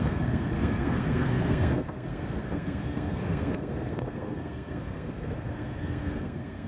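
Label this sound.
freight train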